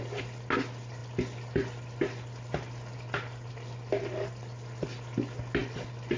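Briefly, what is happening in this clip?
Cooking sounds at a stovetop pot: a steady low hum under scattered clicks and knocks of the pot and utensils.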